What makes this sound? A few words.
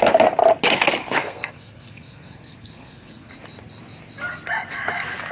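shovel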